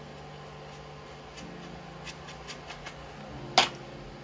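A paintbrush dabbing and stroking watercolour paper, giving a few small, light scratchy ticks. About three and a half seconds in there is a single sharp click, the loudest sound, over a faint steady hum.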